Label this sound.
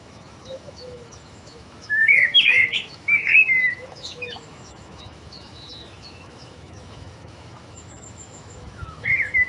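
crow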